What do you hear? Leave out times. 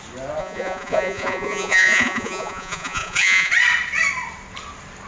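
Pomeranian puppies yipping.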